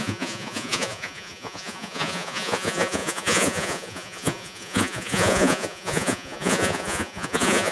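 Dry cat food bag crinkling as it is handled, in irregular rustles that get louder in the second half.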